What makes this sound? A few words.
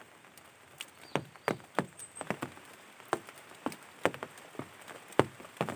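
taps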